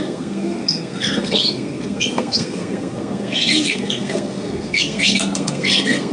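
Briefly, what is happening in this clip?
Hands fitting a motorcycle throttle position sensor and its plastic wiring connector onto the throttle body: an irregular run of small plastic clicks, taps and rustling.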